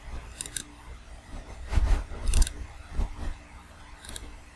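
Small sharp clicks and taps of multimeter probe tips touching components on a power supply circuit board, with one louder dull knock about one and a half seconds in.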